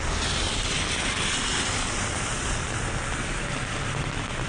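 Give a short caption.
Steady rain falling.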